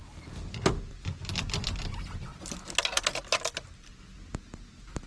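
Keys jingling and clicking as the ignition key of a 1980 Toyota Land Cruiser is fitted and turned to on, a quick run of light metallic clicks and rattles ahead of a cold start; the engine is not yet running.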